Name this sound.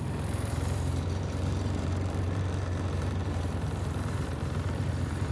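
utility vehicle engine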